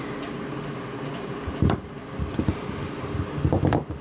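Small vinyl figures knocking on a tabletop: one sharp tap about halfway through, then a quick clatter of several taps near the end as two figures topple over. A steady low hum sits underneath.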